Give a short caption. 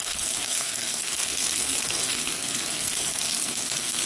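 King mackerel steaks frying in butter in a nonstick pan: a steady sizzle, a high hiss flecked with fine crackles.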